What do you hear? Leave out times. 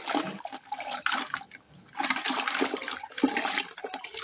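Damp sand-cement chunks crumbled by hand, the grains pouring and crackling into muddy water in a bucket.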